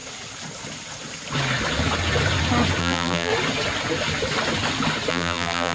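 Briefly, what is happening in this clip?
Water trickling and splashing steadily, with scattered low knocks.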